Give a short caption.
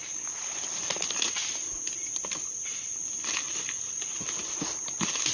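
A steady, high-pitched chorus of rainforest insects, with irregular crackling and snapping of footsteps through leaf litter and brush.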